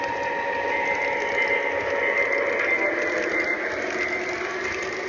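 O-gauge model diesel passenger train running on three-rail track: a steady whirring of motors and wheels on the rails with a held whine, a little louder near the middle as the cars pass close.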